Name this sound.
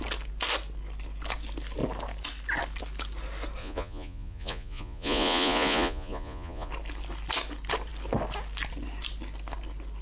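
noodle slurping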